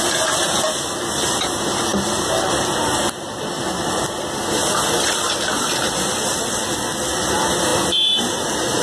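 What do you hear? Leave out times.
Iron wok of oil over a high gas burner flaring up and sizzling: a steady rushing hiss with a few clacks of the ladle.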